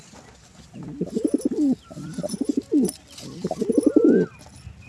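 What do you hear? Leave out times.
Andhra high-flyer pigeons cooing over and over.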